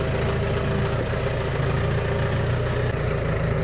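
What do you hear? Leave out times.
John Deere 1070 compact tractor's diesel engine idling steadily.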